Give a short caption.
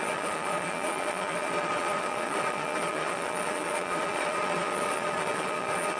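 Reverse osmosis plant's electric-motor-driven high-pressure pump running: a loud, steady machine hum with several fixed whining tones over an even hiss.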